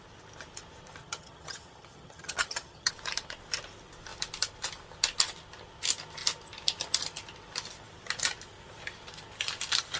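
Plastic candy bag crinkling and crackling in quick irregular clicks as fingers dig into it to pull out a small gummy candy.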